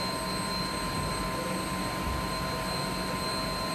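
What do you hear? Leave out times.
Gildemeister GD 32 lathe running with flood coolant spraying over its tool turret: a steady rush of spraying coolant under a constant machine whine made of several high tones.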